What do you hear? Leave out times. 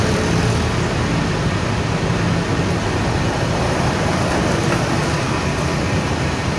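Road traffic and running vehicle engines, a steady low hum under a haze of traffic noise.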